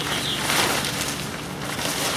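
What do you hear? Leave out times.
Large fabric wardrobe cover rustling and flapping in repeated swishes as it is handled and pulled up over a metal frame.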